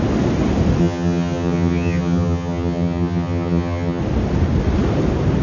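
Steady wind noise on the microphone blending with a continuous wash like surf, unbroken and even throughout. A faint short high chirp sounds about two seconds in.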